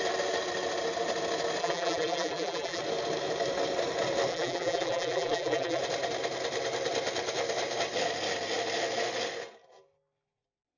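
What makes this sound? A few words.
power drill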